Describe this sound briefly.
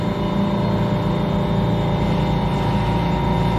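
Deckel Maho DMU 50 evolution vertical machining centre running.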